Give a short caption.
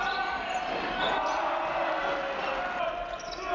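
Live basketball play on a hardwood court in a large arena: the ball bouncing as it is dribbled, mixed with players and benches shouting and calling out throughout.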